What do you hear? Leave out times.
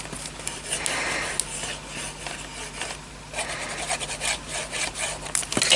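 Folded paper pieces being handled, pressed and glued together.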